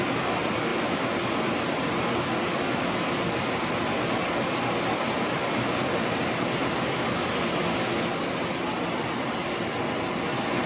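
Steady, even rushing noise of ventilation on an underground station platform beside a stationary electric commuter train, with no passing train. A faint high tone comes in near the end.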